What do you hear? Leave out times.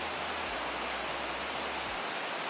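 The 37-metre Magia Blanca waterfall rushing steadily: a dense, even noise of falling water.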